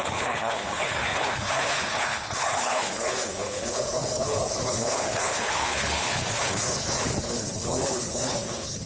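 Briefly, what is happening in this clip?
String trimmer running as it cuts grass, its motor pitch dipping and recovering repeatedly as the line bites into the grass.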